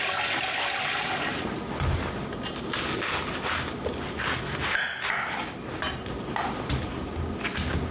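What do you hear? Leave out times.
Kitchen tap running steadily into a bowl of water in a stainless steel sink.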